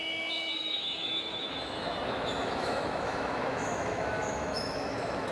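Basketball scoreboard buzzer: a steady horn tone that dies away in the first second or two as play stops, then the din of a crowded gym with short high squeaks.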